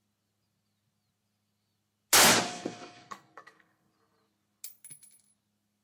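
A single 7.62x39mm shot from a Century Arms GP WASR-10 AK-pattern rifle: one sharp, very loud report whose ringing tail dies away over about a second and a half. About two and a half seconds later come a few light metallic clinks.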